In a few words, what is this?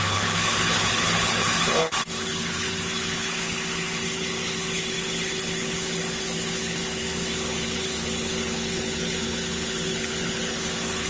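motor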